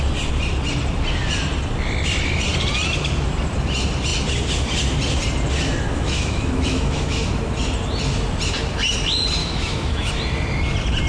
Av Acuario, Bosque de Chapultepec I Secc, Ciudad de México, CDMX, México - Bosque de Chapultepec - Lago
Lago del Bosque de Chapultepec. Lunes.